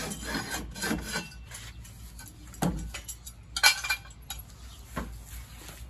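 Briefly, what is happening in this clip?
Scattered knocks, clicks and scraping from hand work on a plastic RV waste tote as its handle and wheel hardware are taken off.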